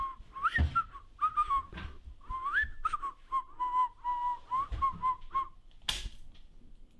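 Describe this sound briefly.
A person whistling a quick tune of short notes with upward slides.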